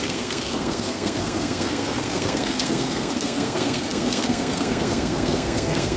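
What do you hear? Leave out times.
Steady rain falling on a paved alley, with many separate drops ticking close by.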